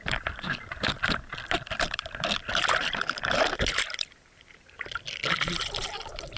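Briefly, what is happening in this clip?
Underwater crackling, clicking and knocking picked up by a camera on the fishing line as a hooked pike jostles the umbrella rig against it. It comes in dense bursts, thins to scattered ticks.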